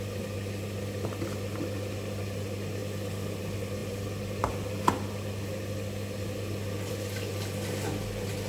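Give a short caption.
Spice masala sizzling steadily in a covered pot on a gas burner.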